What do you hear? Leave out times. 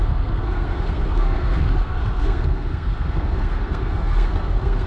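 Riding noise from a moving bicycle heard on its own camera: a steady rush of wind on the microphone, heaviest in the low rumble, mixed with tyres rolling on asphalt.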